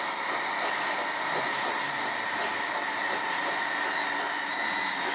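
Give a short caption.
Radio-controlled scale trucks and construction machines running: a steady mechanical whine with several held tones.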